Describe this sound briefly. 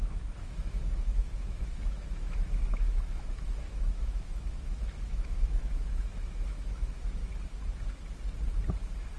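Kayak paddle strokes in river water, with a steady low rumble of wind on the microphone. A few light knocks come through.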